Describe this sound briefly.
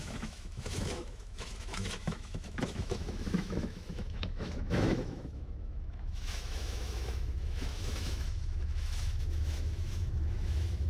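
Clear plastic trash bags rustling and crinkling as they are pulled about.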